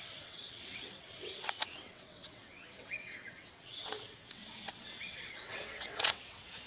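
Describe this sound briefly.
Small birds chirping and twittering on and off.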